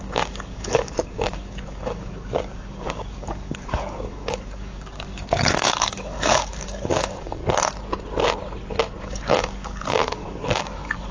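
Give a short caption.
Close-miked chewing and crunching of crisp food: raw rice-field crab papaya salad eaten with fresh raw vegetables, a steady run of crisp bites and chews.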